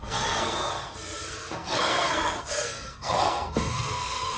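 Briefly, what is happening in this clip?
A man breathing hard in short, noisy gasps and snorts through the pain of a freshly scalded hand.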